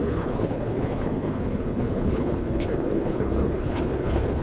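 Motorcycle under way at a steady cruise: the engine runs evenly under a heavy rush of wind noise on the camera microphone.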